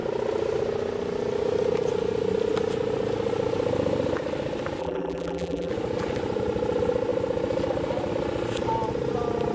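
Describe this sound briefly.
Kite hummer (sendaren) with a tuned mica strip, the 'gerr' type, buzzing continuously in the wind on a large kite flying high: a steady drone that swells and eases a little.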